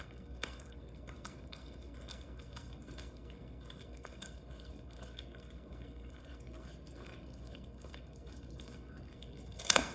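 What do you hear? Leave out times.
Belgian Malinois chewing a beef rib bone: irregular crunching and cracking of bone between its teeth, with a few louder sharp cracks. A steady low hum runs underneath.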